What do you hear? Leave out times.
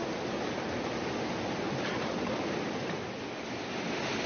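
River water rushing over rocks in the white-water rapids just below a dam's spillway gates: a steady, even rush.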